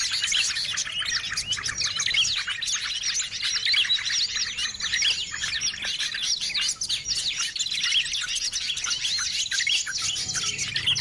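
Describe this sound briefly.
Dense, unbroken chorus of many small songbirds chirping and twittering rapidly over one another, high-pitched: a combined bird-lure recording of noisy small birds, used to call wild birds in.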